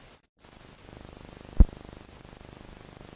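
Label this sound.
film noise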